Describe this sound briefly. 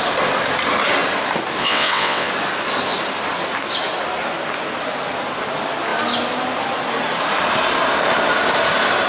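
Town street ambience.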